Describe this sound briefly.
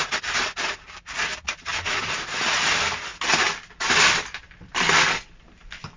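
Loose Lego bricks clattering and rattling as a hand rummages through a pile of them in a plastic storage tub. Two short bursts come first.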